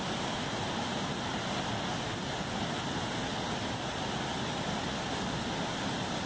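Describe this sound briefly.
Wide river waterfall pouring over a broad ledge into a churning pool: a steady, unbroken rush of falling water.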